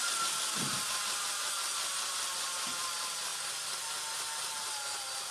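Electric motor and gears of a model Southern Railway Q1 steam locomotive running on a rolling road: a steady whine that slowly drops in pitch and fades a little as the loco slows, with a couple of soft knocks.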